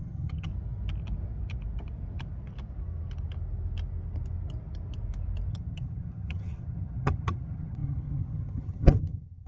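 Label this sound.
power seat motor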